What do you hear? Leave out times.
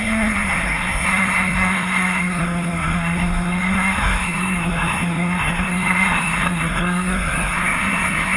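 Suzuki GSX-R750 inline-four engine running hard at track speed.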